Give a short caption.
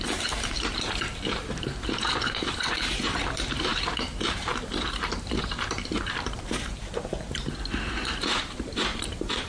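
Close-miked chewing and biting of a pork shashlik wrapped in flatbread: wet mouth sounds and irregular clicks as the meat and bread are chewed.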